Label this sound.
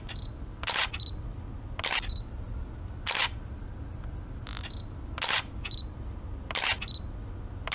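camera shutter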